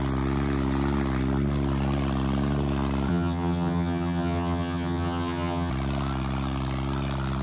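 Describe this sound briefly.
Tractor engine running flat out under a heavy pulling load, a loud, steady, deep drone.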